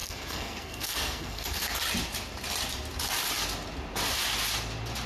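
Aluminium foil crinkling and rustling in several short bursts as a foil-covered roasting tray is handled, over a faint low steady hum.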